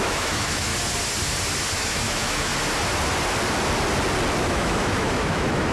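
Aerotech G-class model rocket motor firing and air rushing past the body-mounted onboard camera's microphone during the climb: a loud, steady rushing noise that starts suddenly at liftoff.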